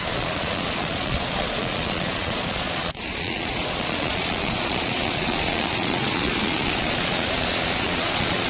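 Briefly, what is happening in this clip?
Water from an ornamental cascade fountain pouring in a sheet down a wall into the pool below.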